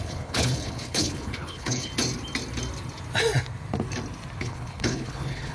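Copper refrigerant tubing being shifted by hand, the lines clicking and knocking against one another several times, over a steady low hum.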